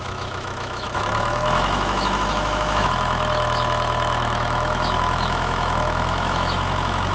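Tractor engine running steadily, stepping up louder about a second in and then holding an even level.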